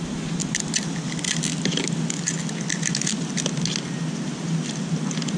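Irregular small plastic clicks and rattles from a Makita cordless string trimmer's bump-feed head being taken apart by hand, the spool lifted out and its knotted line worked loose.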